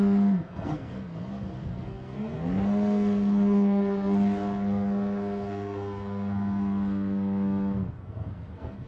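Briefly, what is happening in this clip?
Freshly rebuilt Desert Aircraft DA-120 twin-cylinder two-stroke gas engine with canister exhaust, driving a Falcon propeller on a large aerobatic model plane.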